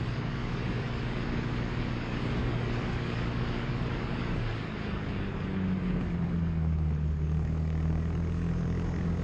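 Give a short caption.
Single-seater race car's engine heard onboard at speed, its revs dropping and climbing again a couple of times through the lap, over steady wind and road rush.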